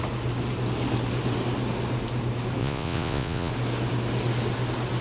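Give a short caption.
Turbulent white water churning and rushing out below a dam's running turbine, against the concrete wall, with a steady low hum underneath.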